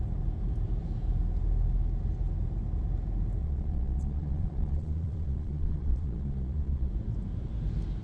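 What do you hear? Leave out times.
Car driving on a wet road, heard from inside the cabin: a steady low rumble of engine and tyres.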